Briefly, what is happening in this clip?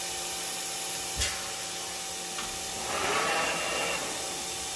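Mori Seiki MT-1500SZ CNC turn-mill center running, a steady hum and whine of its motors and axis drives.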